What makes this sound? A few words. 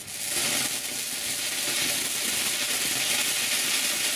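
fireworks fountain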